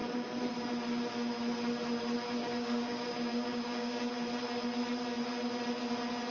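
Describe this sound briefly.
Multirotor camera drone's motors and propellers humming steadily at a constant pitch, heard close up from the drone itself.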